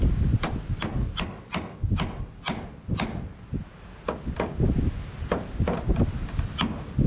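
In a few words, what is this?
hammer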